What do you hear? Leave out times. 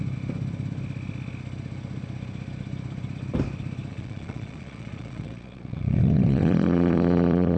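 Ford F-150 pickup's engine and exhaust running at low revs.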